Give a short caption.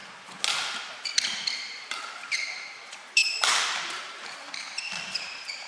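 Badminton rally in an arena: sharp racket strikes on the shuttlecock and short, high squeaks of shoes on the court, echoing in the hall.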